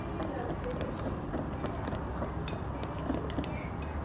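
Spatula stirring a wet flour-and-yeast dough mixture in a glass bowl: a soft wet churning with irregular clicks and knocks of the spatula against the glass.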